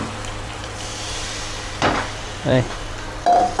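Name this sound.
frying batter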